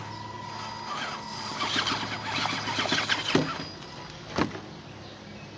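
A Vaterra Ascender RC rock crawler's tyres and chassis scraping and clattering over rocks as it climbs. The truck then tips over: one sharp knock about three seconds in and another about a second later as it comes down on its side.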